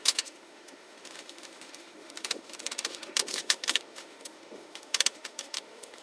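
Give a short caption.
Metal clanking and a run of sharp clicks and clinks as a steel aluminium-ingot mould is set down on a metal tray and a steel rod and gloved hands work the smoking Petrobond sand of a just-poured casting flask, breaking the mould open.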